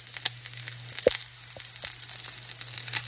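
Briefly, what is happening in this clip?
Potato rings frying in hot oil in a nonstick pan, sizzling over a steady low hum.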